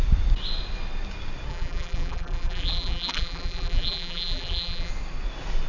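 Rainforest ambience: a steady high thin whine and short high chirps in twos and threes over a low rumble on the microphone. About halfway through comes a single sharp camera shutter click.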